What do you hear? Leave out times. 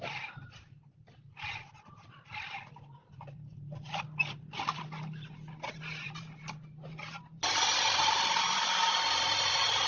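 Electric angle grinder cutting through a ceramic wall tile.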